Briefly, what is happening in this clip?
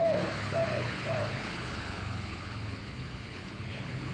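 Male spotted dove (tekukur) cooing in a full, deep voice of the kind keepers call gembur or bongor. It gives six phrases, each a quick run of several coos.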